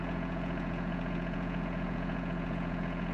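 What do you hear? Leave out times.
Subcompact tractor's diesel engine running steadily while the backhoe works.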